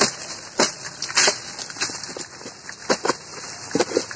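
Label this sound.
digging bar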